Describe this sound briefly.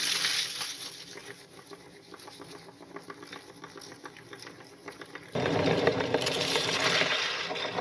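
Electric meat grinder's motor running steadily while grinding Chocos chocolate cereal.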